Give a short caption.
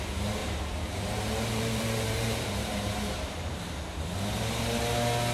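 A motor running with a steady pitched hum.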